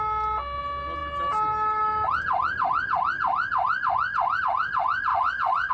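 Fire engine siren heard from inside the cab: a two-tone hi-lo call that changes pitch about once a second, switching a little over one and a half seconds in to a fast yelp sweeping up and down about three times a second. A low engine rumble runs underneath.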